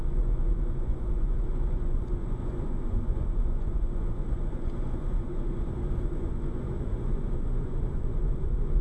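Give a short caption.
Steady low rumble of a car driving along a paved road, tyre and engine noise heard inside the cabin through a dash cam's built-in microphone.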